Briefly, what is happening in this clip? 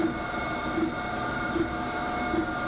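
Mazak Integrex mill-turn machine cutting a thread on an aluminum mandrel.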